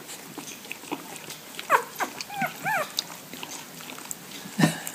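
Newborn labradoodle puppies squeaking faintly while nursing: a handful of short high squeaks about two to three seconds in, one sliding down and the others rising and falling, among small clicks, with a soft bump near the end.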